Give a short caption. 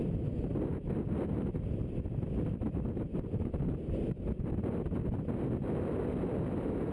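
Wind buffeting a GoPro's microphone as a bicycle coasts fast downhill: a loud, steady low rush.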